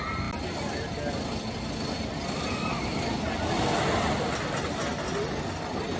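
Wooden roller coaster train running along the track with a continuous rumble that swells about three and a half seconds in, mixed with people's voices and yells.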